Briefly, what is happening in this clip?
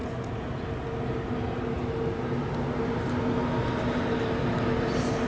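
Steady mechanical rumble of a passing vehicle, with a low two-note hum, slowly growing louder.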